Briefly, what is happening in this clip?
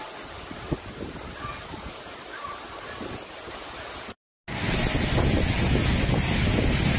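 Thunderstorm wind and heavy rain.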